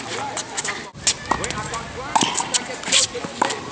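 Tennis rally on an outdoor hard court: several sharp pops of racquet strings hitting the ball and the ball bouncing, with scuffing footsteps, after a brief break in the sound about a second in.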